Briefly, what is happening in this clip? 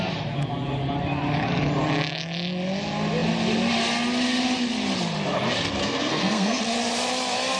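Two drift cars sliding in tandem, their engines revving up and falling back again and again as the drivers work the throttle, with tyres squealing and skidding throughout.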